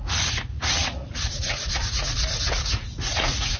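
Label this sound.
painting on paper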